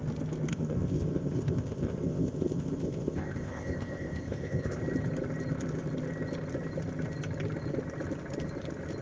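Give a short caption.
Underwater sound: a steady low mechanical hum, engine-like, carried through the water.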